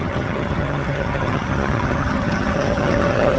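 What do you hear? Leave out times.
A 7mm-scale model steam locomotive and its coaches running along the track, a steady motor hum and wheel rumble growing louder as the train approaches.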